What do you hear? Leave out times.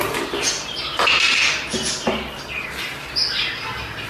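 Silicone spatula stirring melting butter in a nonstick wok: a few soft scrapes and knocks against the pan, with several short high bird chirps in the background.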